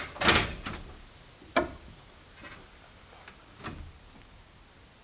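Knocks and clunks of building materials being handled: a loud cluster of knocks in the first second, then single sharp knocks about two seconds and four seconds in.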